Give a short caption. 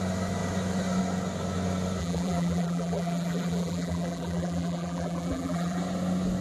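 Kubota DC-70 Plus rice combine harvester running steadily while harvesting.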